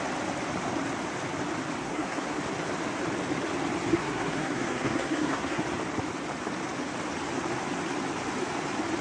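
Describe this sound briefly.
Spring water gushing strongly out of a rocky bank and splashing over stones: a steady rushing of falling water.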